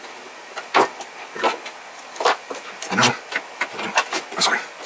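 Irregular clicks and light knocks from a screwdriver, pliers and a circuit board being handled in an opened metal chassis. There are about ten short clicks, the loudest about half a second in.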